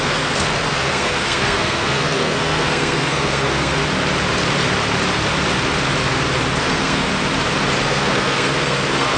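Steady background hiss with a faint low hum, with no distinct events: room noise.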